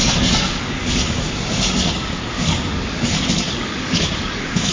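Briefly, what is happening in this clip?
Electric-hauled freight train passing close by at speed.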